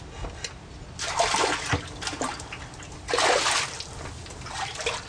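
A small hooked sheepshead splashing at the water's surface as it is reeled in. There are two main splashes about two seconds apart, the second the loudest, then a few smaller ones.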